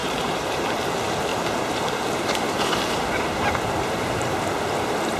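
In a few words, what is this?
river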